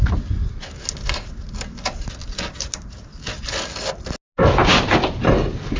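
Scraping, clicking and clattering of old roof material (wooden battens, clay tiles and worn zinc flashing) being pulled apart by hand. After a short cut about four seconds in, louder, denser clattering and knocking.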